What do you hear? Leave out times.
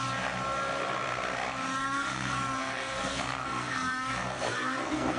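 Nitro-engined Raptor 90 RC helicopter flying 3D aerobatics: its engine and rotor whine, steady in level, with the pitch rising and falling again and again as the head speed and load change through the manoeuvres.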